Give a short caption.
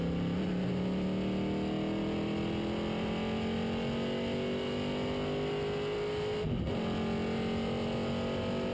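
Chevrolet Monza race car's V8, heard from inside the cockpit. It runs at high revs.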